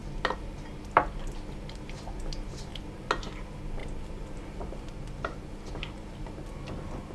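Thick peanut butter and agave syrup being stirred in a small bowl: the utensil clicks against the bowl at irregular intervals, with a soft squish of the sticky mixture.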